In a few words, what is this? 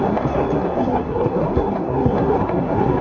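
steam train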